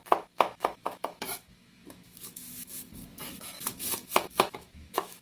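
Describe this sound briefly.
Chef's knife chopping red onion on a wooden cutting board.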